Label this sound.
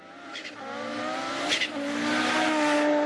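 car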